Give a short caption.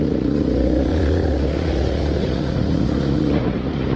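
ATV (quad bike) engine running steadily while riding a dirt track, loud and even.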